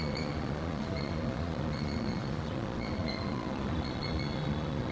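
Birds chirping in short, repeated high notes over a steady low rumble from the distant city.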